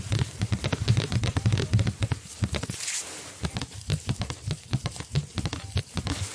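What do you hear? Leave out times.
Gloved fingers tapping and touching close to the microphone: quick scattered taps.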